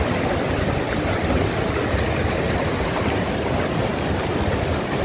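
Fast-flowing, silty mountain river rushing steadily over rocks.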